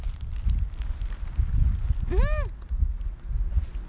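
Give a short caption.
Wind buffeting the microphone with an uneven low rumble, while a paper burger wrapper rustles and crinkles in the hands.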